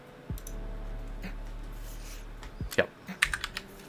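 Computer keyboard typing: a few separate keystrokes, then a quick run of several keystrokes in the second half.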